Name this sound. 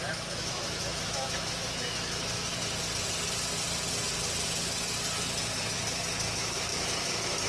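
model steam train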